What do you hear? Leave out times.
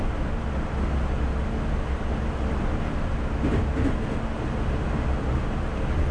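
Yurikamome rubber-tyred automated guideway train running steadily at speed, heard inside the car: a constant low rumble from the tyres on the concrete guideway.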